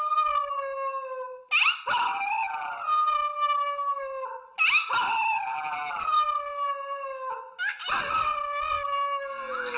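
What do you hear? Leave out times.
A dog howling.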